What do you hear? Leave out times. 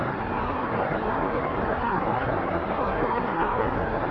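Loud, steady rush of wind over the Volantex Ranger's onboard camera microphone in flight, with a faint steady propeller tone underneath.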